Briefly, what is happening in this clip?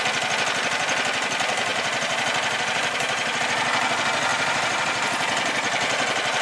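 Small 15 hp single-cylinder petrol engine on a bamboo raft running steadily, with a fast, even rattle of firing strokes.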